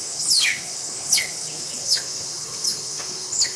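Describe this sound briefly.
Baby macaque crying out as it is massaged.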